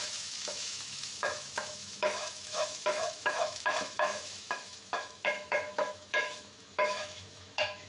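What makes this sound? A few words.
wooden spoon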